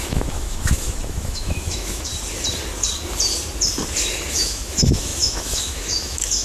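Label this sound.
bird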